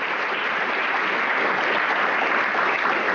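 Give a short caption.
Audience applauding, the clapping building steadily louder.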